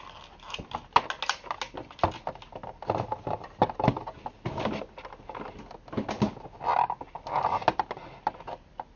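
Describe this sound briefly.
Small plastic toys and playset pieces being handled: irregular clicks, taps and knocks, with some soft rustling between.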